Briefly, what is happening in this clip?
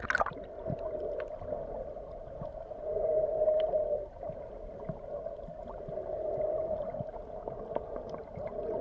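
Water lapping and splashing against a snorkeler's action camera at the surface, with scattered sharp clicks.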